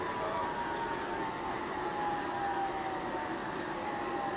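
Copenhagen Metro train running, with a steady rumble of wheels and cabin noise and an electric motor whine that slowly falls in pitch as the train slows.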